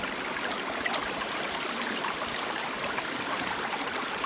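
Creek water running steadily through a fluid bed sluice: a constant, even rushing.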